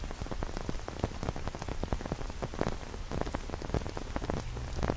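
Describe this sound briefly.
Light rain falling on an umbrella held overhead: many separate drops tapping on the canopy over a steady hiss of rain on wet paving.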